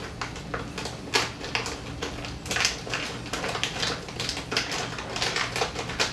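Clear plastic bag of dried noodles crinkling as it is handled and pulled open: a faint, irregular run of short crackles and rustles.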